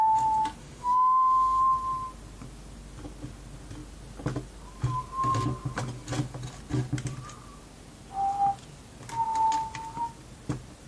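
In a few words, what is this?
whistling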